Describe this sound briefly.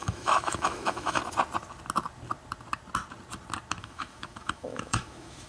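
Small metal clicks, clinks and scrapes from handling a disassembled American 1100 padlock's brass core, its key and pick tools, with tiny pins and springs dropping onto a metal pin tray. These come as scattered single ticks and a few short clattering clusters.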